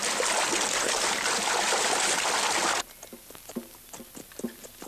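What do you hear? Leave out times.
Horses' hooves splashing and churning through a shallow stream, a dense, continuous splashing of water.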